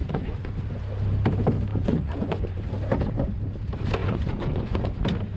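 Wheel loader's engine running steadily, with wind on the microphone and scattered knocks and clatter as calves are shifted against the steel bucket.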